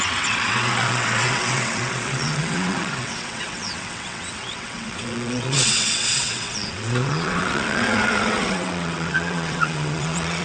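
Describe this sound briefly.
Road traffic.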